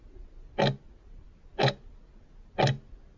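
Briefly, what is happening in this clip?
Countdown timer ticking.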